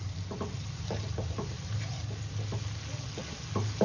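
Silicone spatula stirring and scraping a spice masala of onions, tomatoes and green chillies frying in oil in a nonstick wok, with soft strokes about two a second, the strongest near the end, over a low steady hum.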